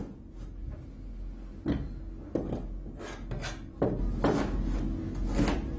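Chinese cleaver slicing peeled ginger on a cutting board: several irregular knocks as the blade goes through the root and strikes the board.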